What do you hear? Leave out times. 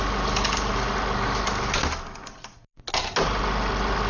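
16mm film projector running: a steady mechanical whirr with a constant hum and scattered clicks.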